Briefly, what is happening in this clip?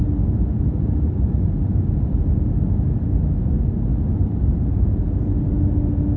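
Airbus A319-132 cabin noise on descent, heard from a window seat by the wing: the steady rumble of airflow and the IAE V2500 engines.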